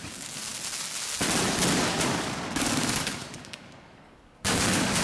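Fireworks going off: a dense, continuous crackling with rapid pops. It surges loud about a second in, fades, then starts again suddenly near the end.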